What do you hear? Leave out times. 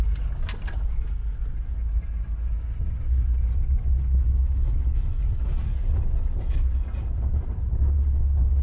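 Volkswagen Kombi van driving on town streets.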